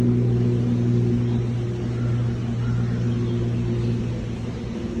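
Steady low mechanical hum of a motor or fan running continuously, over a faint hiss.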